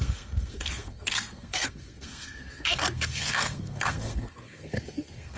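A trowel working wet cement mortar around a stone being set into a path: a string of short scrapes and knocks, the loudest and closest together in the middle.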